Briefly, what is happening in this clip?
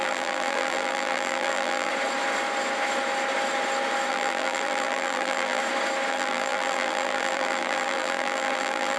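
Cincinnati horizontal milling machine running, its spline cutter climb-milling splines into a 4340 steel axle shaft. It makes a steady whine of two held tones over a dense, even cutting noise; the machine is making a lot of noise.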